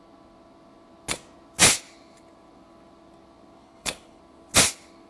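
Eastwood pneumatic flange and punch tool punching holes through sheet steel for plug welds, twice: each time a light click and, about half a second later, a louder short sharp snap.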